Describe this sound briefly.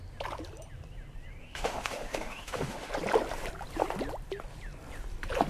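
A hooked rainbow trout splashing and thrashing at the water's surface as it is reeled in on a spinning rod: an irregular run of short splashes and sloshes.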